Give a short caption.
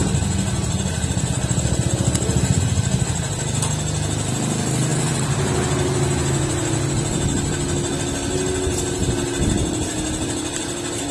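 An engine running steadily in the background, its pitch wandering slowly up and down.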